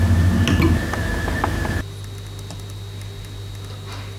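A few faint, sharp clicks from a laptop's keys over a low hum, then near silence for the second half.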